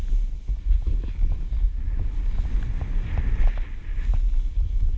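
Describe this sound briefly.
Wind buffeting a body-worn camera's microphone as a snowboard rides through deep powder, with the hiss of snow under the board and scattered knocks and thumps.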